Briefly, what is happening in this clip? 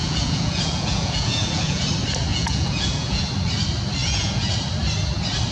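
Outdoor ambience: a steady low rumble under a constant texture of many short high chirps.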